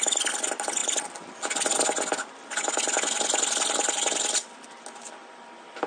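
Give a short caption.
Steel hand files rasping back and forth across a cast iron vise body, smoothing rough casting marks, in repeated strokes with short breaks.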